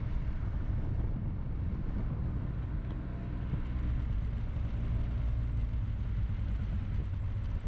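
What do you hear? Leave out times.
Motorcycle engine running at a steady cruise, under heavy wind rush on the microphone.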